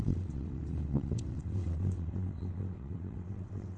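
Hummingbird wings humming close to the microphone as it hovers, a low buzzing drone that comes on suddenly and fades about two and a half seconds in. A few short, faint high ticks sound over it.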